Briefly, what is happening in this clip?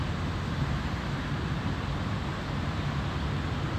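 V8 engine of a Daytona 33 Eliminator powerboat idling while moored, a steady low-pitched exhaust note from the pipes in its transom.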